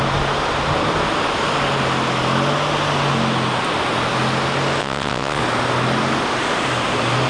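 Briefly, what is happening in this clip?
Cars and a pickup truck driving slowly through standing floodwater: a steady wash of sloshing, splashing water and wind noise over a low engine hum.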